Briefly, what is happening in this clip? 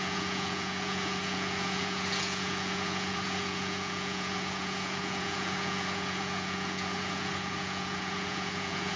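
Heavy diesel road-construction machinery running steadily under load, with a deep, even engine hum.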